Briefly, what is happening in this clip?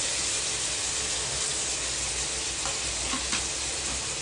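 Freshly added chopped onions sizzling in hot oil in a nonstick kadai.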